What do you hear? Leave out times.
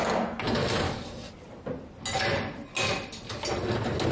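Dishes and racks clattering as a kitchen dishwasher is loaded, with sharp clacks of crockery and metal racks sliding.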